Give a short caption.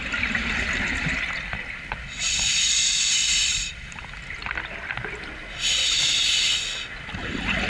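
Scuba diver breathing through a regulator underwater.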